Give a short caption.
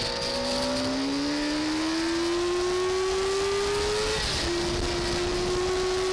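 Onboard sound of a car's engine lapping a circuit.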